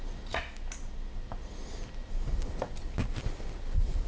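Kitchen knife knocking on a wooden cutting board while celery stalks are trimmed: about five or six sharp knocks, unevenly spaced.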